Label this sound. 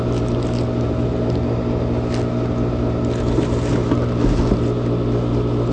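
mechanical hum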